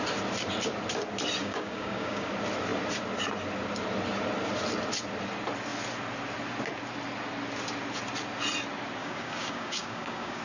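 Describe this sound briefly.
A cleaver chopping potatoes into wedges on a cutting board: sharp, irregular knocks of the blade striking the board, over a steady background hum.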